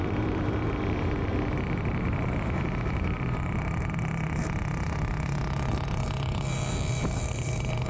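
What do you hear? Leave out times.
Motorcycle engine running under way, heard from the rider's own bike, its pitch rising and falling as it speeds up and settles to a steady cruise.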